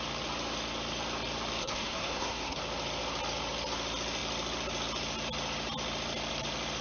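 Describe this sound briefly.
Doll 320/5 toy vertical steam engine running steadily, driving a small toy dredger through a string belt.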